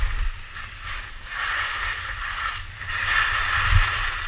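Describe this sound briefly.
Wind buffeting an action camera's microphone during a fast downhill run.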